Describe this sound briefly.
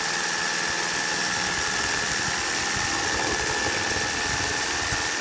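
Makita JR3050T corded reciprocating saw running steadily while cutting through a thick wooden beam, its motor under load. A steady high whine runs over the rattling saw stroke.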